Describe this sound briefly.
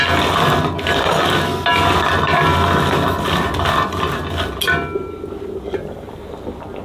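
Scored chestnuts clattering and rattling against a black metal chestnut-roasting pan as they are stirred.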